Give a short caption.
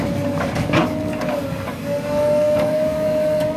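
JCB 3DX Super backhoe loader's diesel engine and hydraulics running, a steady whine whose pitch wavers and dips as the backhoe arm takes load.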